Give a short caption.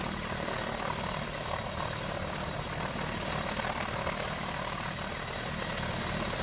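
Mil Mi-8-family helicopter flying low.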